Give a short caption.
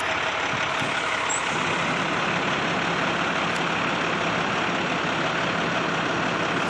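Air Tractor 502 crop-duster's turboprop engine and propeller droning through low spray passes.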